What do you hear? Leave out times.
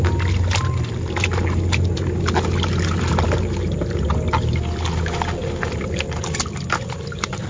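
Raw octopus being kneaded and scrubbed by hand in water in a plastic colander: continuous wet sloshing and squelching, with frequent irregular sharp clicks.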